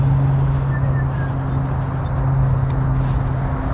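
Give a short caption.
A steady low hum with one higher overtone, over outdoor background noise.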